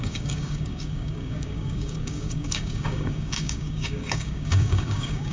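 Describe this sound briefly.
Irregular clicks and knocks as trading cards and plastic card holders are handled, stacked and set down on a table.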